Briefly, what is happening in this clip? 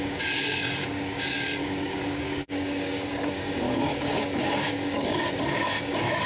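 Wood lathe running with a steady motor hum while a hand-held turning tool cuts and scrapes the spinning wooden blank in repeated strokes.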